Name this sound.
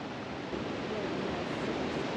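river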